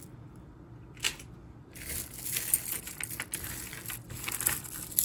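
Plastic bag crinkling and rustling while jewelry is handled inside it. A single light click comes about a second in, and a dense crackle of crinkles and small clicks starts about two seconds in.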